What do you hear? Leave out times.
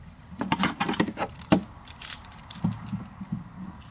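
Small clicks, taps and rustling of hands and tools working a deer-hair fly in a fly-tying vise.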